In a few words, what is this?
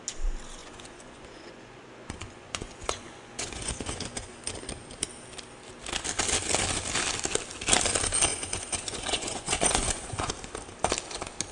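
spoon in ice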